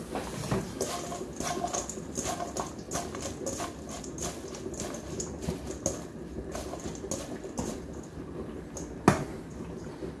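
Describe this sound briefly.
Hands tossing shredded raw vegetables in a stainless steel bowl: a run of soft rustles and light clicks against the metal.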